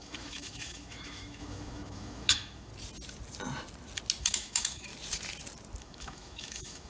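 Sharp metal clicks from a hex-bit wrench on the oil drain plug of a BMW R1200RT as the plug is loosened. There is one click a couple of seconds in, then a quick run of about six more a couple of seconds later.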